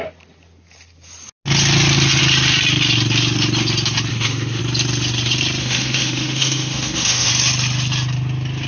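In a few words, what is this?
engine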